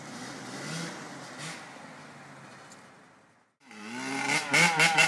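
Jeep Wrangler Rubicon engine running and revving on a muddy trail. The sound cuts out briefly about three and a half seconds in, then returns louder, revving with rising and falling pitch.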